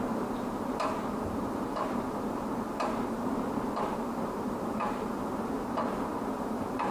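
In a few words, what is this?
clock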